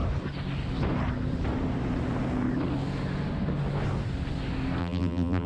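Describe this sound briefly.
Sea-Doo GTI 130 jet ski's Rotax 4-TEC three-cylinder engine running steadily at cruising speed.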